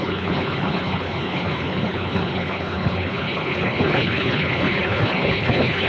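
Fishing boat engine running steadily under way, a constant low hum beneath the rush of water and wind, which grows a little louder about four seconds in.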